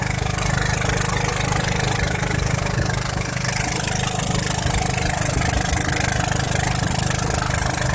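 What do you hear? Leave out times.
Motorboat's engine running steadily under way, with water rushing along the hull.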